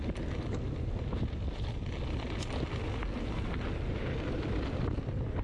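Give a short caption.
Wind rushing over an action camera's microphone while a mountain bike rolls fast down wooden boardwalk slats, with a steady rumble from the tyres and a few sharp knocks from bumps. The bike is coasting with no chain on.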